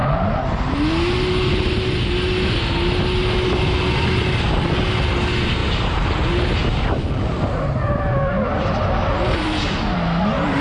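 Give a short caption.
Nissan Skyline R32 drift car's engine revving hard and held high in several long pulls, the revs dropping and climbing again between them, with tyres screeching through the drifts.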